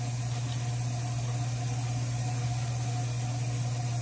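Steady low electric motor hum from a running kitchen appliance, with a fainter steady higher tone above it.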